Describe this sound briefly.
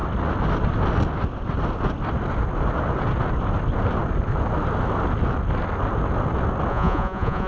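Strong wind buffeting the microphone: a steady, loud, low rushing noise.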